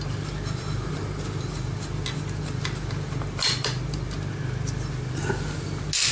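Small metal clicks as the spring clips holding the projector's drive-shaft bearings are worked loose with a tool: two light clicks about midway and a sharper one near the end, over a steady low hum.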